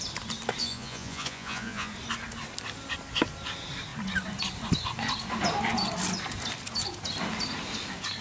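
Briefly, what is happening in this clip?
Shiba Inu puppies, four weeks old, playing around an adult dog, with soft whimpering and many small scattered clicks.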